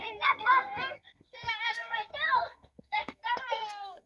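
Young children's high voices shouting and chattering in several short bursts with brief pauses.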